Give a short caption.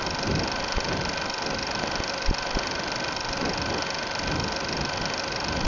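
Old film-reel noise: a steady hiss and crackle broken by irregular clicks and pops.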